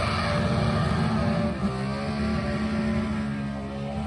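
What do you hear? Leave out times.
Holden VH Commodore's 358-cubic-inch NASCAR V8 held at high revs during a burnout.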